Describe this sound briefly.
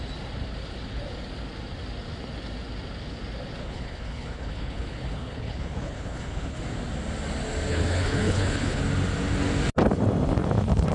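Street traffic ambience: a steady hum of distant vehicles.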